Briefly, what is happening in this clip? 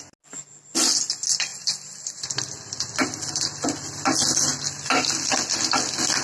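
Sliced onions sizzling in hot oil in a stainless steel pot, with a spatula scraping and clicking against the pot as they are stirred.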